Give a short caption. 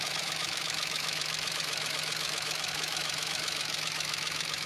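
Nissan VG33E V6 idling steadily with its right-side valve cover off, the exposed rocker arms and valvetrain giving a fast, even mechanical chatter. The hydraulic lifters have just been cleaned, and only a light tick remains on this bank.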